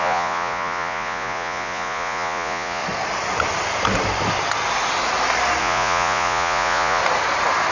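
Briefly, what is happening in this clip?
Passing car traffic on a city street.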